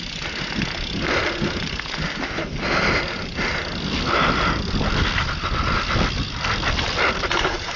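Mountain bike riding fast down a bumpy dirt and dry-leaf forest trail: tyre noise and the bike rattling and clattering over roots and bumps, with wind rumbling on the microphone.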